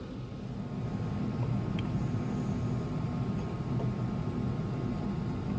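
Steady low mechanical hum with a faint click about two seconds in.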